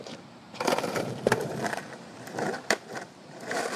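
Footsteps scuffing over a concrete path scattered with dry leaves, with a sharp knock near three seconds in.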